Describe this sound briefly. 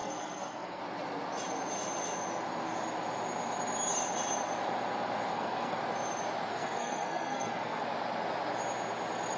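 General Electric center-cab diesel locomotive and its train rolling slowly.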